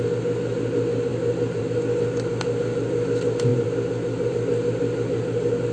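Steady hum and whir of an electric fan running, with a few faint ticks about halfway through as fingers press a plastic film onto a motorcycle gauge's LCD panel.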